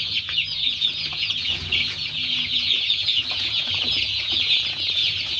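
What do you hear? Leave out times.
A large flock of 19-day-old joper (ayam kampung super) chicks peeping continuously, many high calls overlapping into one dense chorus.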